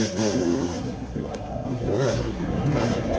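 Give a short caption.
Enduro motorcycle engine revving hard as the bike passes close by on the dirt track.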